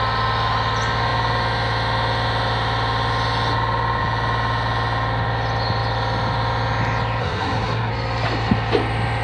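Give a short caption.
A brick lorry's diesel engine running steadily to power its truck-mounted crane, with a steady whine from the crane's hydraulics.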